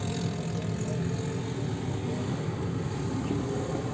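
Steady low hum inside a Mazda car's cabin, with no clear events.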